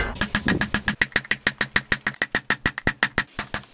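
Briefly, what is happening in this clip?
A hand hammer strikes a red-hot ball peen hammer head on a steel anvil, forging it into a tomahawk head; each blow rings.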